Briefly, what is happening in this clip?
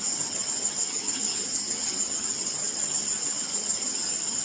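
A steady, faint high-pitched background whine.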